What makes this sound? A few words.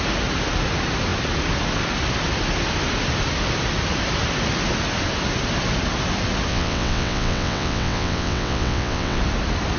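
floodwater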